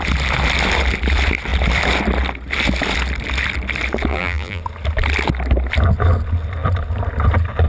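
Churning surf whitewater rushing and gurgling around a submerged waterproof camera, muffled, with a steady low rumble and scattered knocks against the housing.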